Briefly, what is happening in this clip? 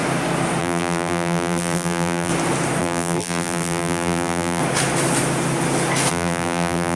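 Cement bag-loading belt conveyor and packing-plant machinery running with a steady drone of several low hum tones, with scattered sharp knocks as bags come off the belt and are dropped onto the stack.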